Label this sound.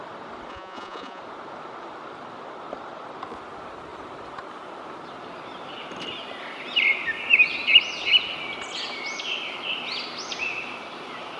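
bird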